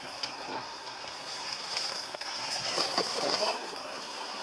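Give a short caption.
Fast-flowing river water rushing and slapping against the hull of an open canoe, swelling and easing in irregular surges.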